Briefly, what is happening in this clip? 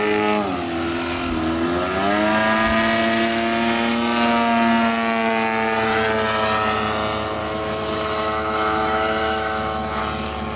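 Desert Aircraft DA-100 twin-cylinder two-stroke petrol engine and propeller of a giant-scale MX-2 aerobatic RC plane, running in flight as the throttle is worked.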